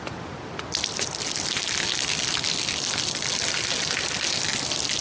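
A thin stream of water falling from an overhead pipe and splashing onto the pavement, a steady patter of drips and spatter. A sharp splash about half a second in, after which the splashing thickens.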